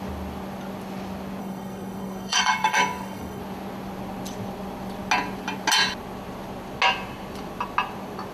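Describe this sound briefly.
Metal sealing and scraper ring segments of a piston rod stuffing box clinking as they are taken apart and stacked on the work table: a series of sharp, irregular clinks, each with a short metallic ring.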